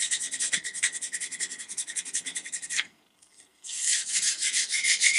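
Scotch-Brite abrasive pad scrubbed rapidly back and forth on a wooden rifle stock, rubbing off stripper-softened varnish. It stops for almost a second a little past the middle, then resumes, louder toward the end.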